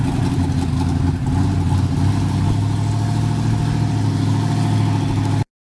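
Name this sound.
pickup truck engine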